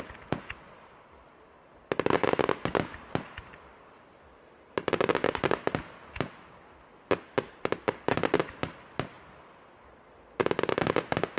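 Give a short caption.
Aerial fireworks bursting in volleys.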